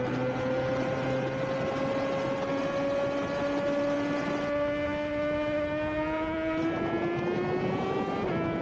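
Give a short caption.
Suzuki GSX-R1000 inline-four engine running hard at high revs, its pitch climbing slowly as the bike accelerates.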